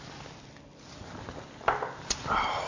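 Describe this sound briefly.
Close-miked mouth sounds of a man eating raw filefish liver after a shot of soju.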